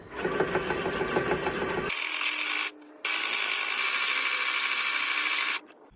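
The reel of a Yardforce LM C38 cylinder mower spun under power for backlapping, its blades grinding against the bedknife through coarse lapping paste to sharpen them. The sound is a steady rasping whir. It starts just after the beginning, drops out briefly near the middle, and stops about six seconds in.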